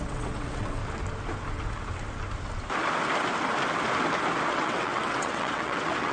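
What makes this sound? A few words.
rain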